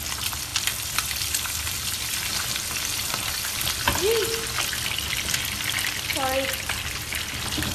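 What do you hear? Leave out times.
Pomfret steaks shallow-frying in hot oil in a pan: a steady sizzle with frequent crackles and pops.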